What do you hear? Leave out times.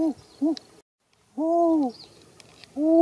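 A bird's hooting calls.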